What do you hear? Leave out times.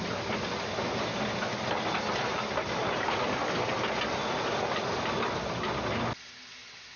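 Fowler tank steam locomotive heard from its cab, with a steady hiss of steam and running noise.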